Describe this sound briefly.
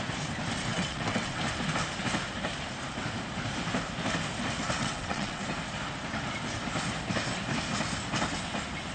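Ballast hopper wagons rolling past, a steady rumble and clatter of wheels on the rails.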